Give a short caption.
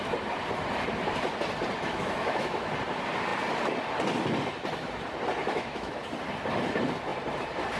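Indian Railways express train running at about 125 km/h, heard from inside a passenger coach: a loud, steady running noise of wheels on rail with quick clickety-clack over the joints.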